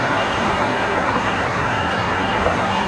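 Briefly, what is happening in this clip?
Steady din of heavy construction machinery and diesel engines, with a high warning beeper sounding on and off in rapid beeps.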